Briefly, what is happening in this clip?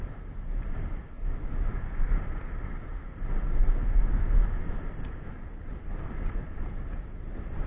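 Wind buffeting the microphone in gusts.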